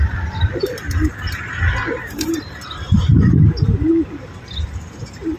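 Domestic pigeons cooing in short, low calls, with a louder muffled burst a little past halfway through.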